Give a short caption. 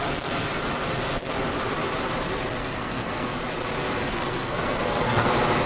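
Falcon 9 first stage's nine Merlin engines during the climb just after liftoff: a steady, dense rumble of rocket exhaust noise.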